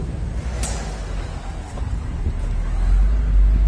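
FAW JH6 truck's engine and drivetrain drone, heard from inside the cab while driving, with a brief hiss about a second in. The low rumble grows louder near the end.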